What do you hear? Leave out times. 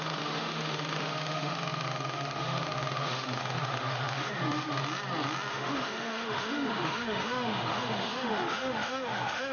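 Several gas-engined RC race boats running, their engines revved over and over so the pitch keeps rising and falling, as they are launched and race across the water. Later the engines hold a steadier high pitch.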